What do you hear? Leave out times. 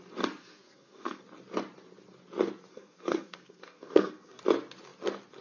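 Hard, crunchy ice being bitten and chewed.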